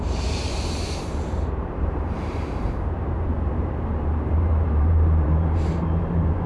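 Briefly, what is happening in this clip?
A low, steady rumbling drone that slowly swells.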